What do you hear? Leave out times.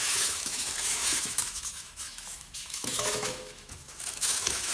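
Plastic packaging crinkling and rustling in uneven bursts as it is handled inside an opened cardboard box, with a couple of dull knocks from the box.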